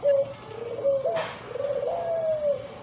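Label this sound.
dove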